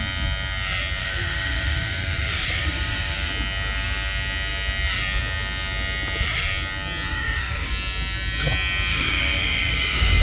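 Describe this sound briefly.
Small electric motor buzzing steadily, one unchanging tone with many overtones.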